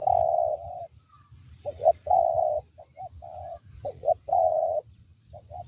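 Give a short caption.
Spotted dove cooing.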